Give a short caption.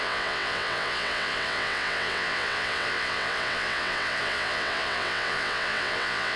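Radio static from a radio tuned between stations.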